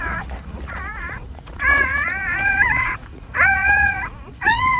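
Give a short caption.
Newborn puppy crying.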